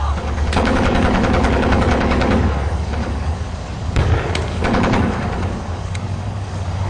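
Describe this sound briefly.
Trench-warfare battle ambience: three bursts of machine-gun fire.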